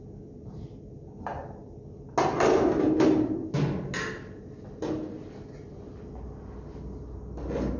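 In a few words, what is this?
knocking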